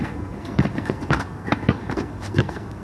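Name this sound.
basketball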